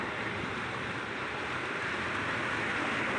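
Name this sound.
water splashing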